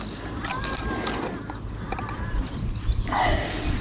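Birds chirping in short falling calls, with a single sharp click about a second in.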